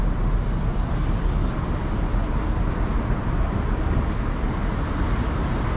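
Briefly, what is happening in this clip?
Steady city street traffic noise, a continuous rumble of passing vehicles.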